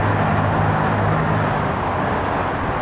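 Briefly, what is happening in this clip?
Street traffic noise: a steady wash of passing vehicles and road noise.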